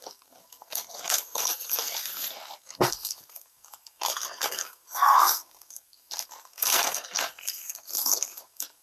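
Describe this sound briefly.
Plastic poly mailer and bubble wrap rustling and crinkling in irregular bursts as a wrapped parcel is opened by hand and its contents pulled out, with a few sharp snaps of the plastic.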